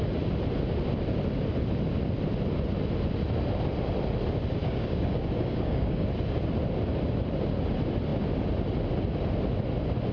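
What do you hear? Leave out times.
Steady noise of a Yamaha FZ1 inline-four motorcycle cruising at road speed, heard from a camera on the bike. A low, even rush of wind on the microphone mixed with engine and road noise, unchanging throughout.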